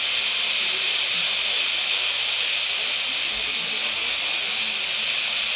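Steady static hiss from a weather radio's FM tuner on 93.7 FM, a weak signal, with a faint voice audible under the hiss.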